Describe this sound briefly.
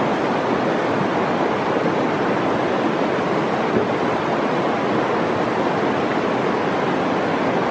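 Steady rushing of a shallow, rocky river's flowing water, an even noise with no pauses.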